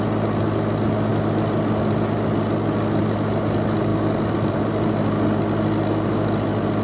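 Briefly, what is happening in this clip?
Tractor engine running steadily at a constant speed, heard close up from on board a moving tractor, with a continuous low hum and no revving.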